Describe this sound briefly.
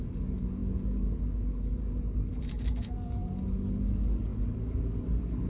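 Mazda Roadster's engine and tyres rumbling steadily inside the cabin as the car rolls slowly along, the engine note shifting a little in pitch.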